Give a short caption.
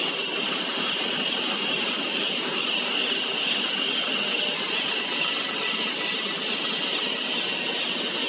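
Steady factory machinery noise: an even, continuous hiss with a brighter, higher-pitched band running through it, and a few faint clicks.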